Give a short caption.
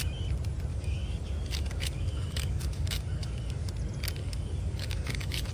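Small stiff detail brush scrubbing the carved lettering of a headstone, quick back-and-forth strokes coming in bursts, over a steady low rumble. Birds chirp faintly now and then.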